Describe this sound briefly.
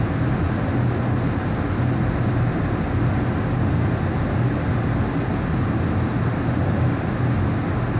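Steady cabin noise in the cockpit of a Beechcraft Premier 1A twin-turbofan business jet in descent: an even rush of airflow over a low, constant hum.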